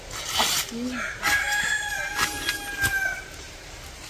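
A rooster crowing: one long call held for about two seconds, starting about one and a half seconds in. A short rustling noise and a few sharp clicks come before and during it.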